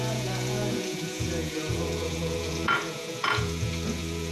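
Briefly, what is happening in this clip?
Chopped vegetables frying in oil in a stainless-steel pan, with a steady sizzle, and a utensil stirring and scraping against the metal.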